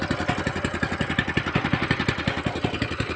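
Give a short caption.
Small petrol engine of a walk-behind power weeder running in place with a fast, even beat.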